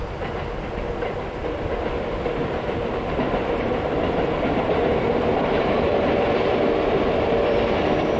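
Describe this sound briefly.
Seibu 4000 series electric train running past on the line, wheels clattering over the rail joints.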